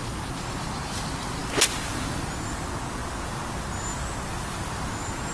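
A single sharp crack of an 8-iron striking a golf ball on a punch shot, about two seconds in, over faint low background noise.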